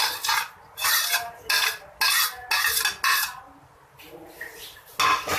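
Metal spoon scraping and clinking on ceramic dishes as mashed boiled potato is scraped off a plate into a bowl of yogurt. A quick run of short scrapes and clinks is followed by a pause of about a second and a half, then one more loud clatter near the end.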